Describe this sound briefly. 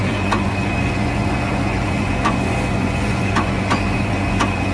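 Richpeace CNC flatbed cutter working across fur material with its round-knife head: a steady low hum under a constant high whine.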